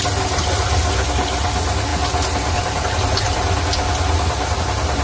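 Steady low hum under a few faint, scattered crackles from the hot frying oil, as fried fish are held up in a slotted spoon above the kadai.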